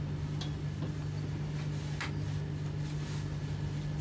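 A steady low hum with a few faint, sharp clicks scattered over it, the clearest about two seconds in.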